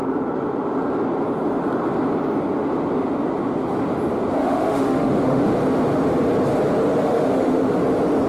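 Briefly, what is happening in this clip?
Metro de Madrid series 8400 train running into the station along the platform: a loud, steady rumble of wheels on rail.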